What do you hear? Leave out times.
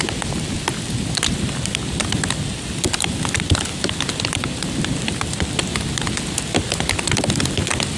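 Downpour.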